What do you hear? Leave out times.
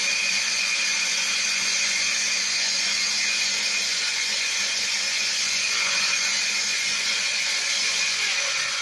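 Bosch GWS 8-100 CE angle grinder spinning a 7-inch circular saw blade, running free at its low speed setting with a loud, steady, high whine.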